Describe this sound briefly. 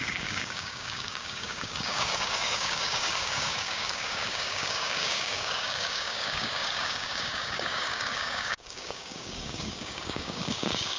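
Pike and onion sizzling in a frying pan over a campfire.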